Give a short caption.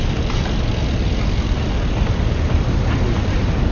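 Steady low rumble of wind on the microphone and tyres on the road while riding a bicycle among a group of cyclists, with a few faint clicks.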